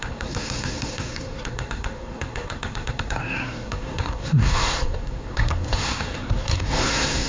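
Typing on a computer keyboard: quick, uneven runs of key clicks, with two short rushes of noise about four and seven seconds in. A faint steady tone sits underneath.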